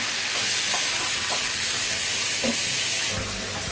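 Beef, onion and bell pepper sizzling in a hot frying pan with butter, stirred with a wooden spatula. The sizzle gets a little quieter about three and a half seconds in.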